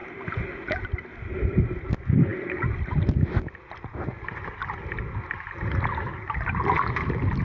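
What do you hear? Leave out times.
Underwater water noise around a swimmer's camera, gurgling in uneven low rumbles.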